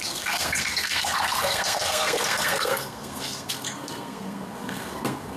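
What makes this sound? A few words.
water splash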